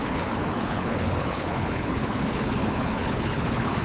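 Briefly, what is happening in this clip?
Street traffic on a tram line: trams and road vehicles passing.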